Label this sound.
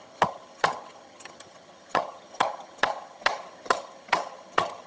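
chopping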